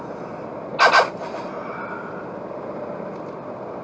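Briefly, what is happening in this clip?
Steady cabin noise of a car cruising on a dual carriageway at about 80 km/h, tyre and engine noise picked up by the dashcam's microphone inside the car.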